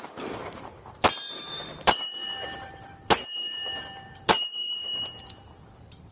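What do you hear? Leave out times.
Canik TP9SC Elite 9mm pistol firing reloads primed with small rifle primers.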